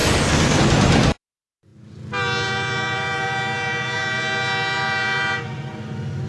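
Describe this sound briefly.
Locomotive air horn sounding a chord of several tones over the low rumble of the train, in the grade-crossing pattern.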